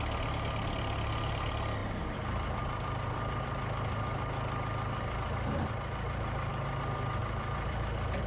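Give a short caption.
Case 830 tractor engine running steadily, heard close up, as the tractor drives with its front loader.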